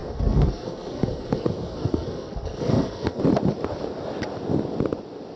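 Irregular taps, knocks and rustling from a marker being used on a whiteboard while the writer moves about in front of it.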